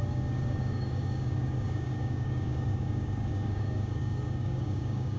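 Bell 407 helicopter in steady cruise flight: a constant low drone from the rotor and Rolls-Royce 250 turboshaft, with a few faint steady whining tones above it.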